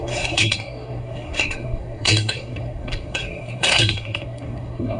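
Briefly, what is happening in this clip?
A metal fence post being driven into the ground.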